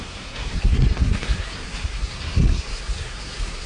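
Wind buffeting the camera microphone in three low gusts, over steady traffic noise from a major road close by.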